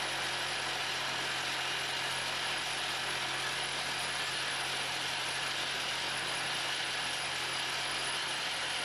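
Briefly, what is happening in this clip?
A bench grinder driven by a washing-machine motor, its green silicon carbide wheel grinding the angles on a brazed carbide lathe tool bit with a steady hiss.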